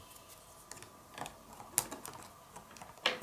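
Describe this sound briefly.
Plastic K'nex rods and connectors clicking and snapping together as they are handled, with scattered light taps and a few brief scrapes.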